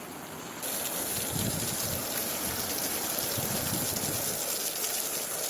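Fountain water jets splashing as a steady hiss. About a second in it turns louder and brighter: close splashing of a ground-level jet spurting from a grate and falling back onto wet paving.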